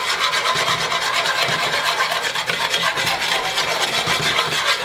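Metal tongs stirring a pot of gravy and onions, scraping quickly and repeatedly against the bottom and sides of a large aluminum roasting pot.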